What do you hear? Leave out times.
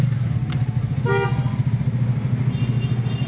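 Ferrari supercar engines running steadily at low revs as the cars creep out of a driveway.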